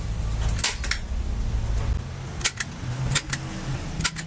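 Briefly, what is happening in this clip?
Hand staple gun firing staples into the rubber of a cut car tyre: about five sharp double snaps at irregular intervals, over a low steady hum.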